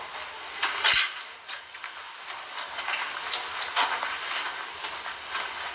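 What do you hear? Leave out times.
Scattered clinks and knocks over a steady background noise.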